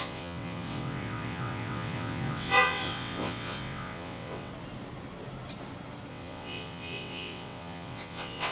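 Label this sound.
vehicle horn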